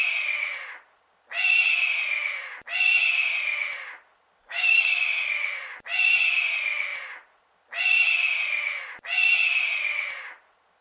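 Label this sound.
hawk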